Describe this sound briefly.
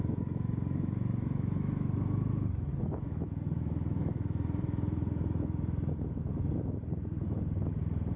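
Single-cylinder engine of a Bajaj Pulsar NS200 motorcycle running steadily at low speed while riding, with a heavy low rumble throughout.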